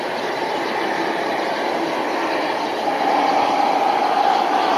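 Engines of a twin-turbofan Embraer E175 regional jet on final approach with its gear down, a steady jet rumble with a whine in it that grows louder about three seconds in as the aircraft comes closer.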